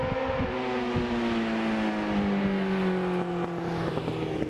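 Yamaha FZR sport bike's engine running as the bike approaches, its note falling slowly and steadily.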